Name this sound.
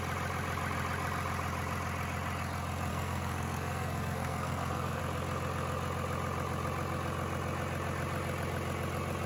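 diesel engine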